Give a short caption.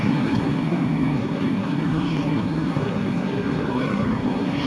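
Kittens mewing.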